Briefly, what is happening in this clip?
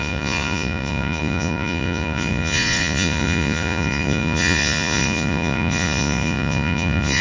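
Long Union Pacific double-stack intermodal freight train rolling slowly past, its wheels clacking irregularly with a steady high squeal of wheels on rail.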